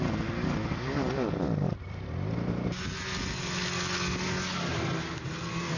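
Snowmobile engine running hard and revving, its pitch wavering up and down and then holding steady. The sound changes abruptly several times.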